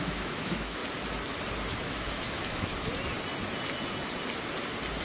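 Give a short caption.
Heavy rain mixed with hail pouring down in a steady hiss.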